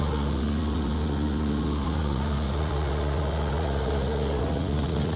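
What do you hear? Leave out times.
Single-engine light aircraft's piston engine and propeller running steadily at takeoff power as the plane climbs out after lifting off, a loud continuous drone with a strong low hum.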